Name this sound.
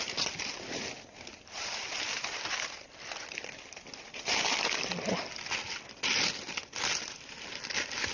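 dry leaves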